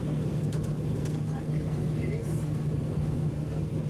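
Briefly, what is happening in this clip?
Jet engines of an Embraer 195 airliner running steadily, heard from inside the cabin as a constant low hum with no spool-up. Faint passenger voices sound in the background.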